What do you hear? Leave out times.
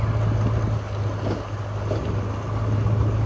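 JCB 3DX backhoe loader's diesel engine running as the machine drives along the road.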